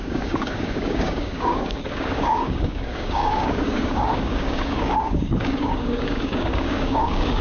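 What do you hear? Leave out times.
Mountain bike ridden fast down dirt single track.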